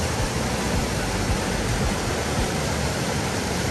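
Steady rush of falling water from Amicalola Falls, an even, unbroken hiss with no other event standing out.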